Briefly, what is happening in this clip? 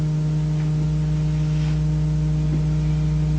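A steady low electrical hum with a few overtones runs through the room's silence, with a few faint clicks scattered through it.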